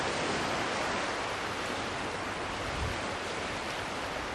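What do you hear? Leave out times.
Small waves washing and breaking among shoreline rocks.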